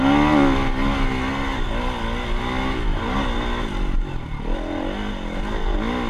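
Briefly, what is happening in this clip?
Dirt bike engine being ridden, its revs rising and falling continually as the throttle is worked.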